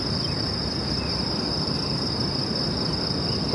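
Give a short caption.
Crickets chirping in a steady high-pitched chorus.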